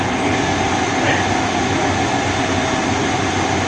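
Steady whirring hum of running workshop machinery or fans, even in level throughout, with a faint light knock of metal being handled about a second in.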